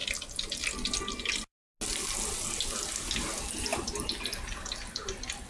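Cornbread-battered swai fish fillets sizzling and crackling steadily as they deep-fry in hot oil in a skillet. The sound cuts out completely for a moment about one and a half seconds in, then the sizzle resumes.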